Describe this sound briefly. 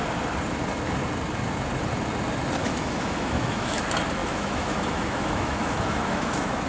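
Steady rumble and hiss of a ULF low-floor tram standing at a stop amid street noise.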